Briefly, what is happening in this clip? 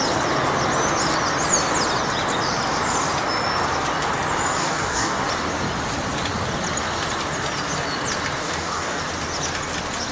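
Many small birds chirping in short, quick calls over a steady outdoor hiss.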